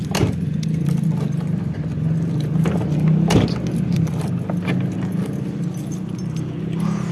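Car door being handled and shut, with two sharp knocks about a second and about three seconds in, the second the louder, and keys jangling at the door. A steady low hum runs underneath.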